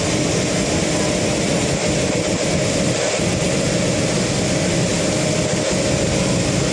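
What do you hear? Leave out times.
Steady, loud jet-turbine noise: an even rush with a constant tone through it, holding the same level throughout, the sound of aircraft turbine machinery running on the ground.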